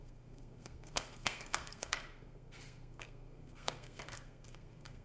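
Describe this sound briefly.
A deck of tarot cards being shuffled by hand.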